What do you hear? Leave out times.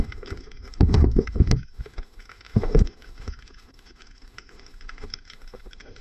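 Underwater ambience heard through the camera.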